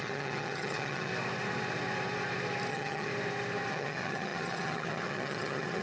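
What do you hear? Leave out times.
Crane's engine running steadily under load as it hoists a steel beam, a continuous engine drone with a steady hum over it.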